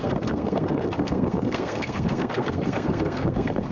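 A pair of horses pulling a carriage over a dirt track: hooves clopping and the carriage rattling in a dense, continuous clatter, with wind buffeting the microphone.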